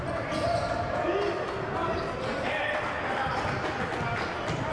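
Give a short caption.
Live basketball game in a large echoing gym: a ball bouncing on the court amid players' voices and shouts.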